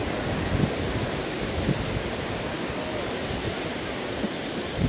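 Wind buffeting the microphone: a steady rushing noise with uneven low gusty rumbles.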